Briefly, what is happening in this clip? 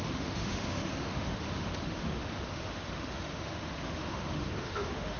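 Heavy rain pouring onto a flooded street: a steady hiss of rain and running water.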